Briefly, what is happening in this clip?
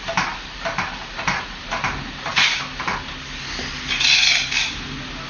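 Metal clicks and knocks from a boat captain's seat being worked by hand and foot: its folding steel footrest and the height-adjustment lever on the pedestal.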